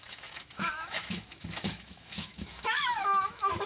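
A toddler's high-pitched squeals and babble, loudest and rising then falling in pitch near the end, over soft regular thumps of bouncing on a trampoline about twice a second.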